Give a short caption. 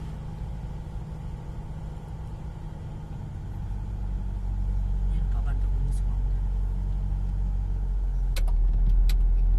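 Engine and road noise inside a moving car's cabin.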